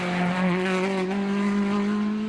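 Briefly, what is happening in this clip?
Rally car engine revving hard as it climbs toward the listener. Its pitch rises through several long pulls and drops suddenly at each gear change.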